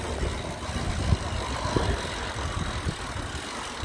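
Mountain bike rolling over rough ground, picked up through a handlebar-mounted phone: a low rumble of wind and riding noise with a couple of sharp knocks from the bike, easing off toward the end.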